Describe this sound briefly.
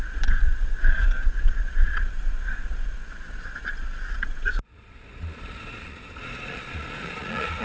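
Low rumble with scattered knocks close to a helmet camera. After a sudden cut, an enduro dirt bike's engine revs up and down repeatedly as it climbs a forest trail.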